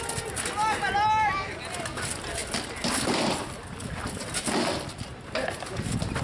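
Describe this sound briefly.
Rattan swords striking shields and armor in armored combat.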